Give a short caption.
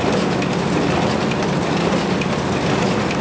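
KAS Mailmaster C4 Compact envelope inserter running, its feeders and transport making a steady, dense mechanical clatter of rapid clicks as paper moves through.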